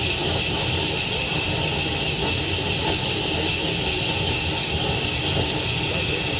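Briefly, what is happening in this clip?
Handheld propane torch burning with a steady hiss, its flame aimed into a tin can to melt bismuth chips.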